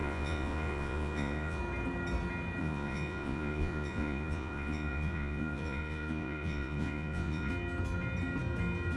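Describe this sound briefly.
Amtrak Pacific Surfliner bilevel passenger train rolling past a grade crossing with a steady rumble of cars and wheels.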